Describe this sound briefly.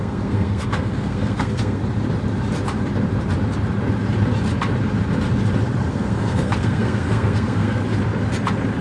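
John Deere 1052 combine harvester running under load as it cuts and threshes grain, with a regular ticking from its machinery, growing slowly louder as it approaches.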